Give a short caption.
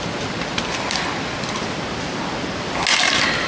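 Pen scratching on paper as a short note is written.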